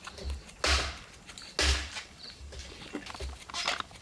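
Kitchen knife striking a wooden chopping board while green chillies are slit open: a light knock at the start, two sharp, loud chops about a second apart, then a few lighter taps.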